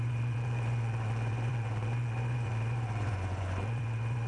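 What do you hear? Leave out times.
A racing hydroplane's outboard motor running flat out.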